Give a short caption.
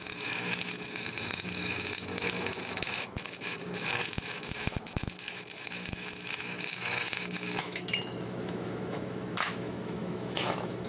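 Stick welder arc crackling as a bead is laid to weld a steel socket onto a small engine's crankshaft, with a few brief breaks in the arc.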